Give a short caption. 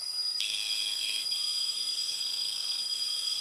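Bench metal lathe turning the outside of a Peugeot 103 cylinder head, played sped up, so the motor and cutting sound comes through as a high-pitched whine with steady tones.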